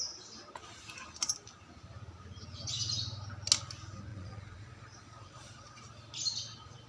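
Light handling noises of a TV's CRT neck board and its ribbon cables being moved about: a few short rustles and scattered clicks, the sharpest click about three and a half seconds in.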